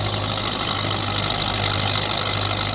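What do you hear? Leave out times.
Belarus 510 tractor's diesel engine running steadily under heavy load as it drives a wheat thresher, with the thresher's steady whir on top.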